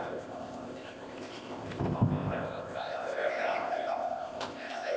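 Voices of coaches and spectators calling out in a large sports hall during an amateur boxing bout, with a few sharp thumps from the ring near the middle.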